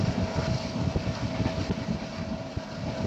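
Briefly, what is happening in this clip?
Passenger train running at speed, heard from an open coach window: steady rumble of wheels on rail and rushing air, with a thin steady whine and now and then a sharper knock from the track.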